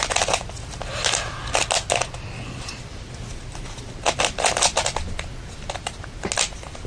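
Plastic stickerless 3x3 puzzle cube being turned by hand: its layers clack in quick clusters of clicks with short pauses between turns.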